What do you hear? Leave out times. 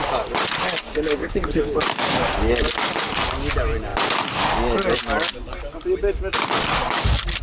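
Gunshots from several firearms on an outdoor range, including a pump-action shotgun, going off at irregular intervals throughout, some in quick pairs or clusters.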